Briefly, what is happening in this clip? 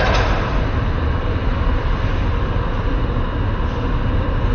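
Steady machinery rumble and hum inside a large metal building.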